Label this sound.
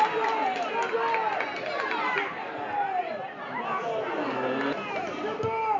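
shouting voices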